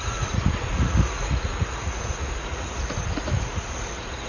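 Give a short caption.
Insects chirring in a steady, high-pitched chorus.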